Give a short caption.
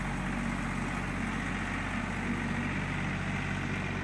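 LS compact tractor's diesel engine running steadily while it pulls a box blade across loose dirt.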